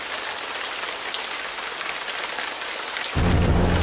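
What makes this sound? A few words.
thunderstorm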